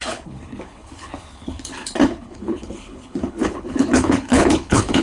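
Metal knocks and clinks of a Honda VFR400R's four-carburettor bank being lifted out of a steel tray and handled, its throttle linkage and fittings rattling. A sharp click comes at the start, and a quick run of knocks and rattles comes in the second half.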